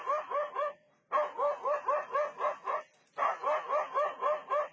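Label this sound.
dog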